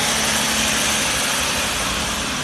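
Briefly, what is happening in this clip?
Engines of parked emergency vehicles idling, a steady running hum with a steady low tone.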